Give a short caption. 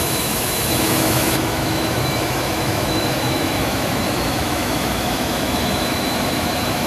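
Blown film co-extrusion line running: a steady rushing noise of the cooling-air blower and drive motors, with a thin high whine.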